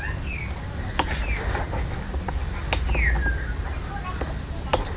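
Small spring-loaded snips clicking shut a few times, about two seconds apart, as they cut notches into vinyl upholstery. Birds chirp in the background, with one falling call about halfway through.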